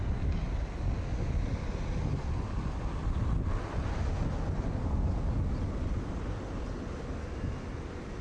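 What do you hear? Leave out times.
Wind buffeting the camera microphone, a heavy low rumble, over the sound of a Class 158 diesel multiple unit approaching in the distance.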